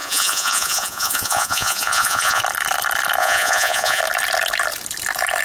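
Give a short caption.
Water poured from a metal thermos flask into a stainless steel mug over a tea bag: a steady splashing trickle into the cup.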